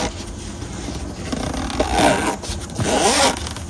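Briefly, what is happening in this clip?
Zip of a fabric-covered DJI Mavic drone carrying case being pulled closed around the case in several runs.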